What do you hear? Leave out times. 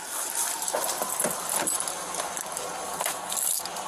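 Keys and gear on a police officer's duty belt jingling and rattling in irregular clinks as he walks, heard close on a body-worn camera.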